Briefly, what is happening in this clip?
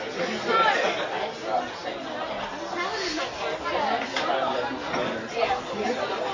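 Indistinct chatter of several people's voices overlapping, with no single clear speaker.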